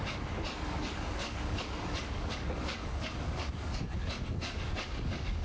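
Peppercorn A1 Pacific steam locomotive 60163 Tornado, a three-cylinder engine, working a train of coaches away past the platform. It is loud and steady, with a rapid even beat over the continuous rumble of the passing coaches.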